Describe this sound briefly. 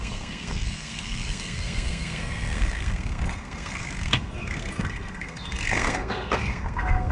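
Wind rumbling on the microphone over the faint ticking of a bicycle freehub ratchet.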